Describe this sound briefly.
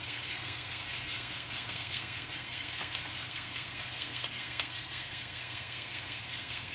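Hand-cranked stainless-steel drum coffee roaster turning over a gas burner: coffee beans tumbling in the drum over a steady rush and hum, with a few sharp clicks scattered through.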